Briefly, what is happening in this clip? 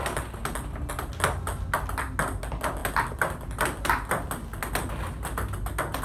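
Table tennis ball bouncing on the table and struck by a bat faced with OX (spongeless) long-pimple rubber, in a quick, uneven run of sharp ticks and pocks. These are forehand attacks and flicks against no-spin balls.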